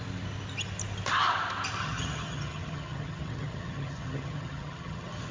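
Badminton rally on an indoor court: sharp racket hits and shoe squeaks on the court floor, with the loudest hit just under one and a half seconds in, after which play stops. A steady low hum runs underneath.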